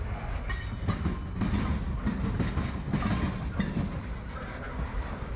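CSX freight train's loaded centerbeam flatcars rolling past with a steady low rumble. The wheels clatter over rail joints in irregular clusters of clacks, about half a second in and again a little past halfway.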